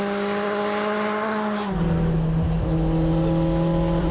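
Suzuki Bandit inline-four motorcycle engine in a small van, heard from inside the cabin, running under load with a high steady note that creeps up in pitch. About two seconds in the note drops to a lower pitch and holds steady.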